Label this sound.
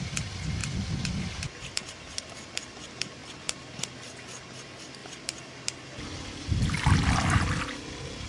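dripping water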